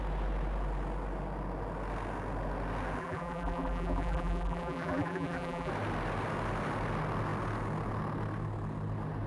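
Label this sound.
aircraft engine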